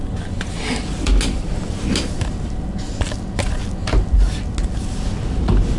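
Scattered faint taps and clicks, about eight in all at uneven spacing, with the loudest a little over a second in and near the end: small objects being handled at close range.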